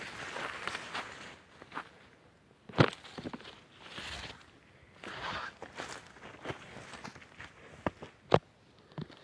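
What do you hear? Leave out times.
Footsteps crunching irregularly through dry leaf litter and sticks, with a few sharp snaps among them.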